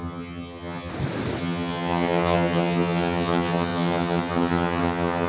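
Sea surf washing onto the beach, a wave swelling to its loudest about two and a half seconds in, with wind on the microphone.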